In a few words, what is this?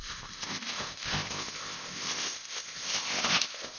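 soil and sack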